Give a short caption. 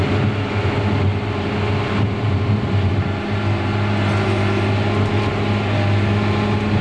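John Deere tractor's diesel engine running steadily under way, heard from inside the cab.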